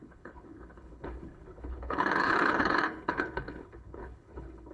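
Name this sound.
sailboat winch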